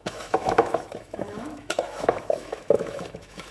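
Raw meat and chunks of potato and carrot being mixed by hand in a stainless steel pot, with irregular knocks and clicks as the pieces hit the metal.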